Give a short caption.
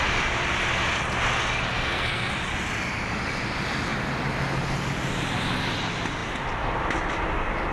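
Boeing 787-8 Dreamliner's Rolls-Royce Trent 1000 turbofans running at low thrust, a steady jet rumble and hiss.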